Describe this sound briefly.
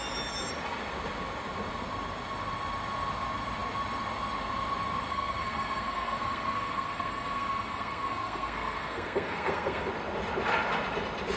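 SNCF TER AGC railcar pulling away from the station, with a steady whine.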